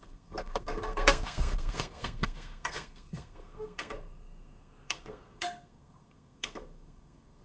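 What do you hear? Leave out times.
A Sony CMT-CP33MD mini hi-fi being handled and shifted on the workbench mat, giving two clusters of scraping and knocking.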